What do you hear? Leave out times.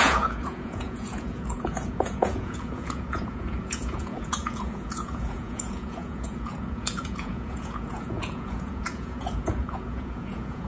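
Close-miked gum chewing with wet smacks and clicks, over the light scratching of a rat-tail comb's pointed tail on a mannequin head's scalp.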